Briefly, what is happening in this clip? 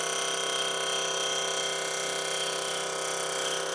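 Surfacing machine's spinning cutter head machining the cast-iron deck of a Ford Model A/B four-cylinder flathead block: a steady, loud mechanical whine made of several held tones.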